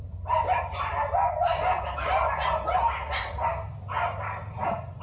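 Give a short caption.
Dogs barking and yipping, rapid and nearly nonstop.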